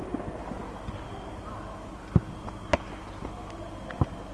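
Football being kicked and struck during play on artificial turf: three sharp thuds, the loudest about two and a half seconds in, with the others just after and near the end.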